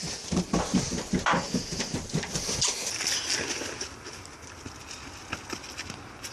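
A quick run of thumps on carpeted stairs, about five a second, lasting two seconds or so. A quieter steady hiss with scattered faint clicks follows.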